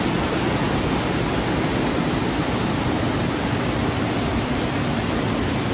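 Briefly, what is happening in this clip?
Heavy rain pouring and floodwater rushing along a flooded street, a steady, even wash of noise.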